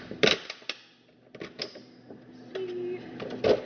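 Clear plastic lid being pried off a foil pan, crackling and snapping in a series of sharp clicks, the loudest near the end.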